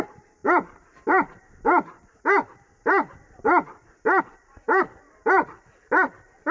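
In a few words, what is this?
dog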